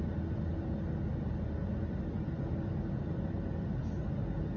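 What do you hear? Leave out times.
Jet airliner's engines and airflow heard from inside the cabin in flight: a loud, steady rumble with a few constant hums, unchanging throughout.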